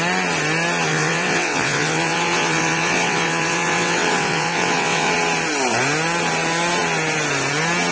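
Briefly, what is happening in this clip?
Two-stroke gas chainsaw running at high revs while cutting through the base of a tree trunk. The engine pitch keeps dipping and recovering as the chain bites into the wood.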